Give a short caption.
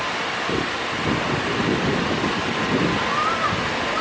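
Steady rush of an artificial waterfall pouring down a rock face.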